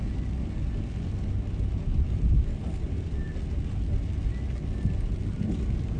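Car driving on a rain-wet road, heard from inside the cabin: a steady low road and engine rumble.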